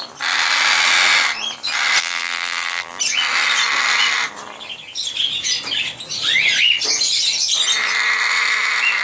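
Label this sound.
parrot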